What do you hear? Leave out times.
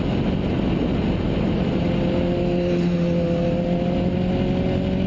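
Kawasaki Ninja motorcycle riding, with heavy wind rush over the bike-mounted microphone and the engine note slowly falling as it slows.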